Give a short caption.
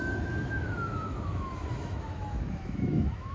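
Fire engine siren passing.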